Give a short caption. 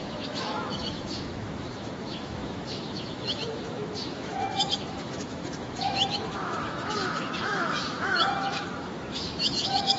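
Barn swallow fledglings chirping in short, high calls while waiting to be fed.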